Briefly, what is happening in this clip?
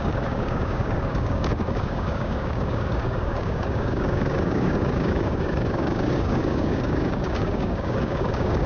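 Dirt bike engine running steadily and loud through a race lap, with a few faint knocks.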